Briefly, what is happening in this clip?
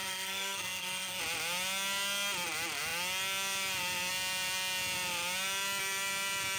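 FROG 249BB model diesel engine, a small two-stroke, running at high speed on a nylon 9x4 propeller with a steady high-pitched buzz.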